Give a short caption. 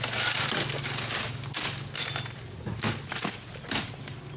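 Machete chopping bamboo stems.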